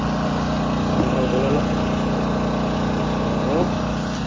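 An engine running at a steady idle, with a few brief faint voices over it.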